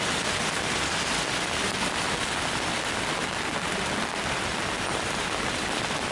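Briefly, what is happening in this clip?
Steady rain falling on an open umbrella overhead, with the hiss of car tyres on the wet road behind it.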